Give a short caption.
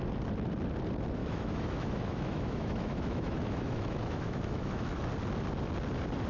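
Biplane in flight: its engine and propeller run steadily under heavy wind rushing over the microphone.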